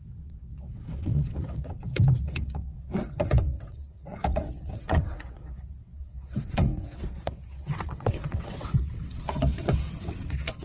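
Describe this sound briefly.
Metal pedal-box parts of a Ford Escort Mk3 being handled under the dashboard.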